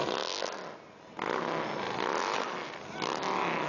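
Motorcycle engines revving and riding past close by, loud, with pitch rising and falling between throttle blips. The sound drops away briefly about a second in, then comes back loud.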